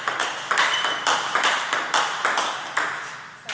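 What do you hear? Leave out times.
Table tennis rally in a blocking drill.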